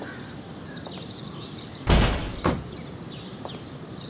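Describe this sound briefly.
Knocks of a wooden door.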